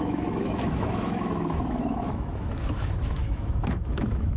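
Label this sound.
elephant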